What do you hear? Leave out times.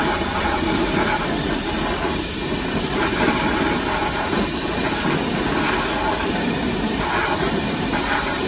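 Glassblower's bench torch burning with a steady hiss of gas flame while glass is worked in it.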